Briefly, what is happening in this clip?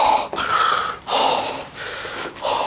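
A person breathing hard close to the microphone.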